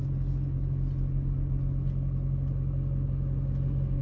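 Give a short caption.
Heavy truck's diesel engine running steadily at low revs, a low even hum.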